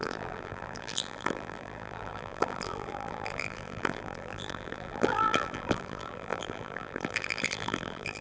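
Tennis rally on a hard court: a ball is struck by rackets and bounces, making sharp hits about once a second or so, with a quicker run of clicks near the end.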